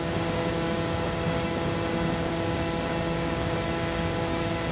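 Steady electrical hum over a faint hiss, with no other sound. It breaks off for an instant about four and a half seconds in.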